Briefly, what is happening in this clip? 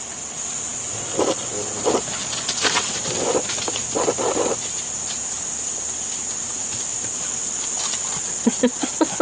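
Insects such as crickets droning steadily in the grass, with scattered short knocks and rustles.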